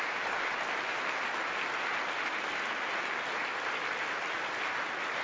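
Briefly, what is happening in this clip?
Large audience applauding steadily: dense, even clapping that holds at one level throughout.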